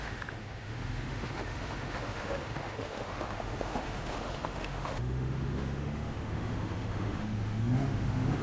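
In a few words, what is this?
off-road vehicle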